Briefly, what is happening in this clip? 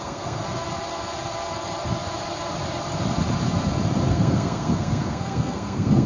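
Distant electric freight train headed by twin-section class 131 electric locomotives approaching.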